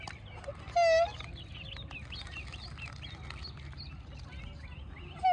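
Black swan giving two loud calls, a longer one about a second in and a short falling one near the end, over a constant twitter of faint chirps and a low rumble.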